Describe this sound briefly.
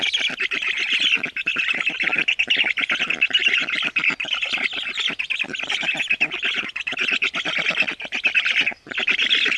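Black stork calling: rapid pulsed calls follow one another almost without pause, broken by a few short gaps.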